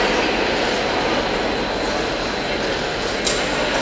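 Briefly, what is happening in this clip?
Indistinct murmur of voices echoing in an ice arena, over a steady background hum of the hall.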